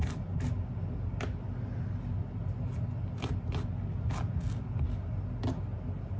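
Table knife scraping butter across a slice of seeded brown bread in short, irregular strokes, over a steady low hum.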